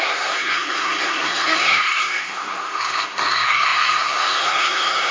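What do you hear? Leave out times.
Engines of a 1977 Hartman twin-engine racing kart, twin K-78 two-stroke engines, running at speed around a track.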